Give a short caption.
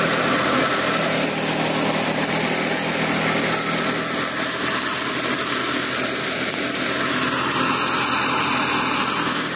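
Small single-cylinder gasoline engine running steadily, driving a drum rice thresher as bundles of rice stalks are fed into the spinning drum.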